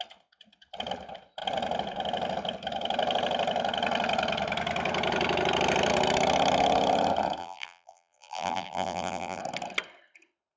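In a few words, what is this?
motorcycle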